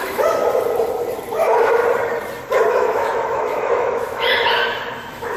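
Dog vocalizing off to the side: a string of drawn-out yelps and whines, each about a second long, coming one after another.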